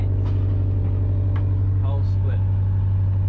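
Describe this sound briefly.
A boat's inboard engine running steadily under way, a constant low drone that carries below deck, with voices over it at times.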